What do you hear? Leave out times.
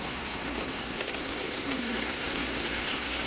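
Pot of chicken stew boiling over a wood fire: a steady bubbling hiss that slowly grows louder, with scattered ticks.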